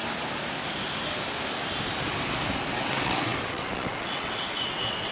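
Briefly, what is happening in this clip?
Road traffic at a city signal junction: cars and motorcycles driving past, their noise swelling as each goes by. Vehicle horns toot several times.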